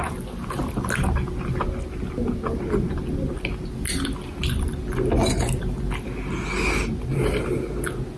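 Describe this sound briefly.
Close-up chewing of a mouthful of rice with stewed aubergine and dried fish: soft, wet mouth sounds with scattered sharp clicks.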